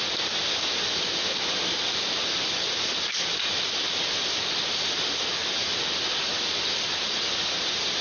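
Steady hiss, broken about three seconds in by two short, sharp rustles of paper cue cards being handled, a third of a second apart.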